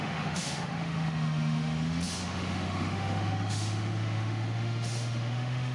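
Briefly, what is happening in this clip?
Star army truck's engine pulling it across sandy ground.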